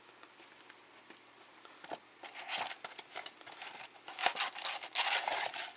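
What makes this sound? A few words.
card packs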